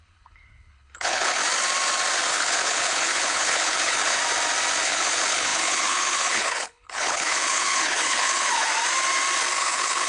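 STIHL MSA 160C battery chainsaw cutting through a small fallen log. It starts about a second in, stops very briefly past the middle, then runs again. Its steady whine dips once near the end.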